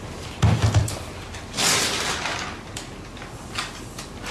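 A single dull thump about half a second in, then soft rustling of a sheet of paper being lifted and handled, with a lighter rustle near the end.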